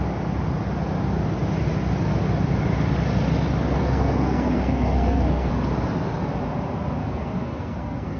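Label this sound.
motor vehicle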